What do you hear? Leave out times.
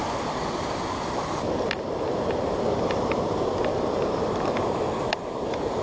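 Steady rushing of a creek tumbling over rocks in a small fall and riffle, close to the microphone.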